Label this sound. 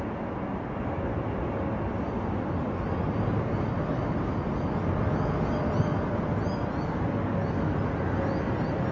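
ambient noise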